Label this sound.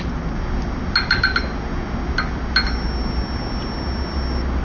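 clinks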